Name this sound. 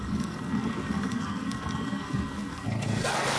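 water splash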